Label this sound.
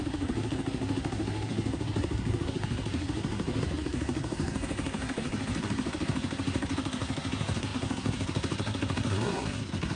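motorcycle engine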